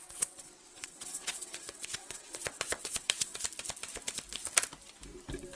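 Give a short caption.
Irregular light clicks and taps from small objects being handled by hand.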